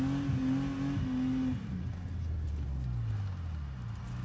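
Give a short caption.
BMW's engine, heard from inside the cabin, being revved hard in a drift.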